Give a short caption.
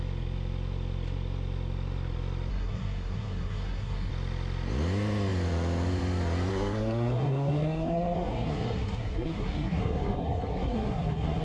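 Yamaha YZF-R6's inline-four engine runs steadily at low revs.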